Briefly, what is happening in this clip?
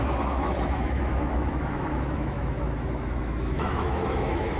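Army helicopter flying overhead.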